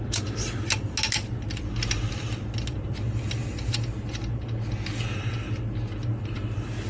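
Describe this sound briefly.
Small sharp metallic clicks and taps from handling a rocker arm and its adjuster screw on a lift-testing jig.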